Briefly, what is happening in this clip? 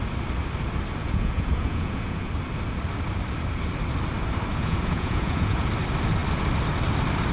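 Wind rushing over the microphone of a moving camera, with a steady low rumble from the motion along the road.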